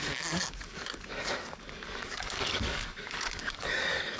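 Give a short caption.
Rope-ascending gear working during a Frog-system climb: the rope feeding through the hand ascender and chest ascender, with carabiners and metal hardware clinking and scraping in irregular strokes.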